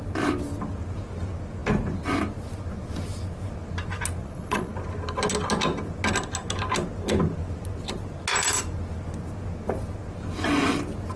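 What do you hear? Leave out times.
Irregular metallic clicks, knocks and scrapes of hands working on a drill press chuck and its machine vise.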